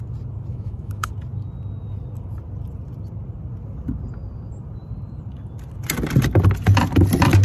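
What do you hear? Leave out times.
A bass thrashing in hand while being unhooked.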